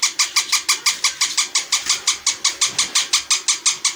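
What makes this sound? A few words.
parrot chick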